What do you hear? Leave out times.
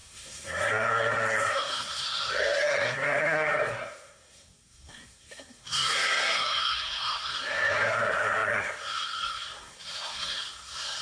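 Sheep bleating again and again, several quavering calls overlapping, with short pauses between bursts.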